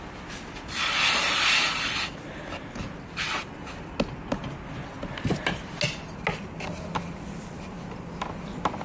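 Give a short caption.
Hands working bread dough on a floured wooden board.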